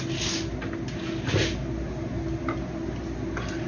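Dry soybeans poured from a jar into a wok: a short rustle, then a louder rattling clatter about one and a half seconds in. After that comes faint scraping as a wooden spatula stirs them.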